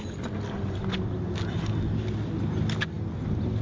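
Steady low outdoor rumble of background noise, with a few short clicks and rustles as a person lies back on a bench against a backpack.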